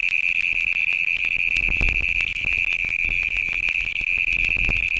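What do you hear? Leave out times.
A steady high-pitched whine holding one pitch.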